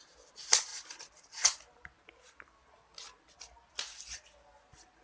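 Paper cards being handled: a few short rustles and soft ticks as a round paper card is taken from a small stack and held up, the loudest rustles about half a second in and again near the middle.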